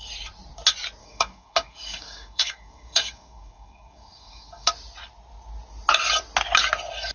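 A metal teaspoon clinking against a milk jug and mugs as frothed milk foam is spooned out: a string of sharp clinks, scattered at first and several close together near the end.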